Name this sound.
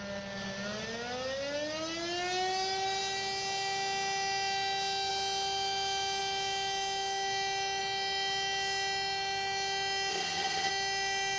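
siren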